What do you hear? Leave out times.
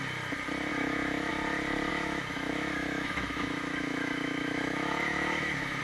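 Honda CRF250L's single-cylinder four-stroke engine running as the dirt bike is ridden, its pitch repeatedly rising and falling with throttle and gear changes.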